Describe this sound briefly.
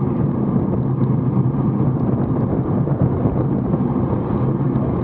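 Steady rumble of wind on the microphone and road noise from a road bicycle riding at about 33 km/h.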